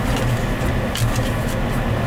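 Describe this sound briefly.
Trading cards being handled and flipped through: a few light clicks and a soft thump over a low steady hum.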